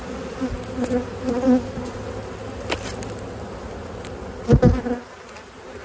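Honeybees buzzing over an open hive, with single bees flying close past now and then. About five seconds in, two loud knocks as a wooden hive box is handled.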